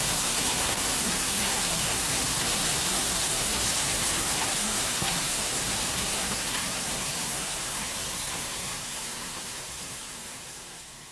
Königsheide, Südostallee, Berlin - ground water treatment plant
Königsheide forest, sound of a ground water treatment plant at work
(Sony PCM D50, DPA4060)